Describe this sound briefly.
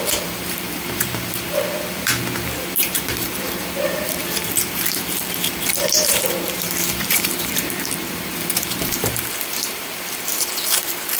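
Clear glitter slime being poked, pressed and stretched by hand: scattered soft sticky clicks, pops and squelches as fingers pull away and the slime stretches.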